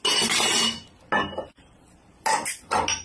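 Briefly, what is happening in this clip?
Short bursts of tableware handling.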